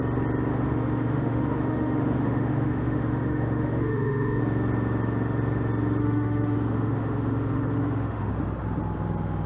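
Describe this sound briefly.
Royal Enfield Interceptor 650's parallel-twin engine heard from the rider's seat, running steadily at cruising speed.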